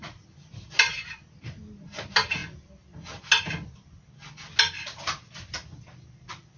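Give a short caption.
Kitchen knife chopping a vegetable on a hard stone countertop.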